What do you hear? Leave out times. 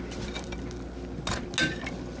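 A utensil spreading pan juices over a roasted chicken in a skillet: faint wet dabs and small clicks.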